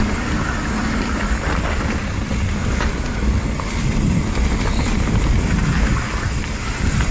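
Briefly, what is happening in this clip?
Mountain bike riding down a dirt trail: wind buffeting a GoPro's microphone over a low rumble, with frequent short rattles and knocks from the bike over rough ground.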